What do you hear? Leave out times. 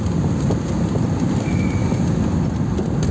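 Land Rover Defender 110 heard from inside the cab while driving: a loud, steady low engine and road rumble with frequent small rattles and knocks from the body.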